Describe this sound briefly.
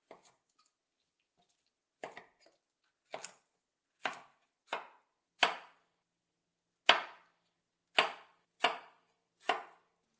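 A kitchen knife chopping zucchini on a wooden cutting board.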